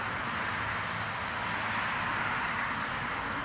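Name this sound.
background noise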